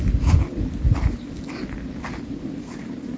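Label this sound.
thumps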